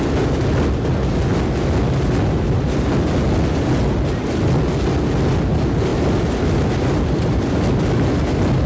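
Hundreds of drummers beating snare drums and large bass drums at once, merging into one loud, continuous rumbling roar with no single beat standing out.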